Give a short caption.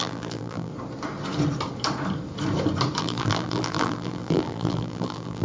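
Chicken wire being handled against a wooden shelf frame.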